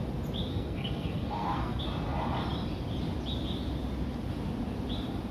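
A series of short, high chirps, about one or two a second, over a steady low background rumble.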